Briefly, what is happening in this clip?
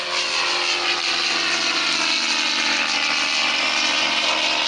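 Aquila A211 light aircraft's Rotax four-cylinder engine and propeller at climb power just after take-off.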